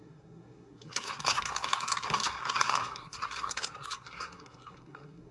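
Ice cubes rattling and clinking against a plastic cup as a thermometer probe stirs the ice water: a rapid run of clicks starting about a second in and lasting some four seconds, then one last click.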